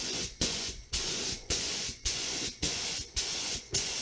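Gravity-feed paint spray gun hissing in short repeated bursts, about two a second, as the trigger is pulled for pass after pass while clear coat is sprayed onto a gas tank.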